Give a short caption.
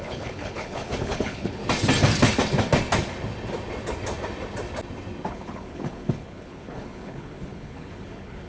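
Express passenger train running at speed, heard from the open door of a coach: a steady rumble of wheels on rails.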